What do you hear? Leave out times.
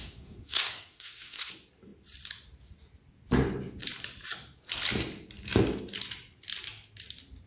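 Baking parchment rustling and crinkling in a frying pan as a rope of shortcrust dough is laid around the pastry base, in a series of short crisp bursts, a few with a dull knock against the pan.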